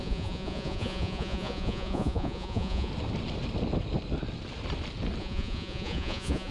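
Wind rumbling on a GoPro action camera's microphone, over the steady rattle and tyre noise of a mountain bike riding a rough trail.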